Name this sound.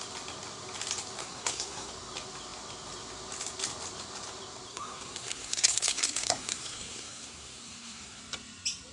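gas stove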